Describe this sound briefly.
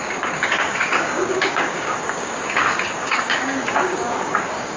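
Footsteps clattering on the metal-grating deck of a suspension footbridge, a string of irregular clicks and knocks, with a steady high-pitched hum behind them.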